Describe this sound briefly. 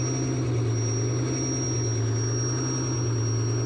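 Straight-piped Detroit Diesel 12V71 two-stroke V12 in a 1975 Peterbilt pulling a loaded lowboy trailer through dual 6-inch stacks, running with a steady, loud, low drone.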